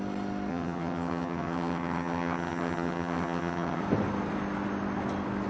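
Steady low background hum under a faint noisy rumble, with one faint tick about three quarters of the way through.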